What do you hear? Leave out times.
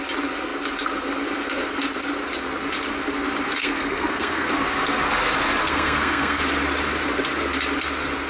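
Log fire crackling.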